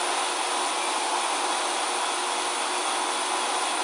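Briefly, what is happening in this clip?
Steady rushing background noise with a faint hum in it, even and unchanging, as of air moving through a room.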